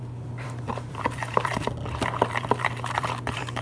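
A metal spoon stirring glue-and-saline slime in a plastic tub: quick, irregular clicks and sticky squelches, busiest from about a second in, as the mixture starts to thicken into slime.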